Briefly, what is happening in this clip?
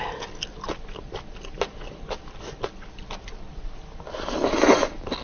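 Close-miked eating of spicy noodle soup: wet chewing and slurping of noodles.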